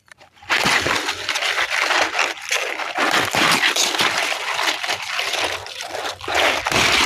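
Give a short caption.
Leafy garden plants rustling and crunching as a hand grabs and pulls at them close to the microphone, with a few sharper clicks.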